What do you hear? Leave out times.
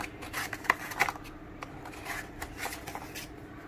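Hands handling a smartphone and the plastic and cardboard parts of its box: scattered sharp clicks and taps with stretches of rustling, over a steady low hum.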